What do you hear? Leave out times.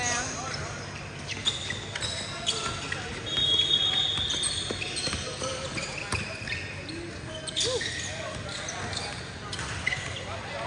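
A basketball game on a hardwood gym court: a ball bouncing and short sharp strikes through the play, with players' and onlookers' voices calling out over a steady low hum.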